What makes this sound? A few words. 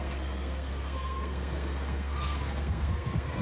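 garbage truck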